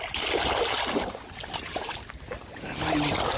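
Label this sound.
fish splashing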